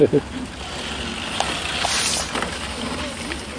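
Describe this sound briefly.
A mountain bike passing close over a sandy track.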